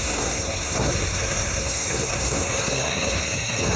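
Car engine idling, close up in the engine bay, with a steady fine pulsing. A split hose at the throttle body is letting air in, which the owner takes for the cause of the rough idle.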